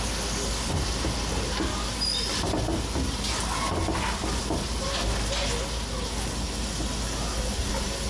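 Sliced onions sizzling in hot oil in an aluminium pot, with a wooden spoon scraping and knocking against the pot as they are stirred, in a run of knocks between about a half and five and a half seconds in.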